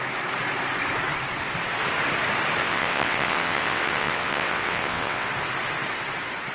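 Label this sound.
stream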